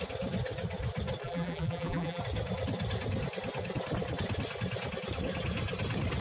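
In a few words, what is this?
boat engine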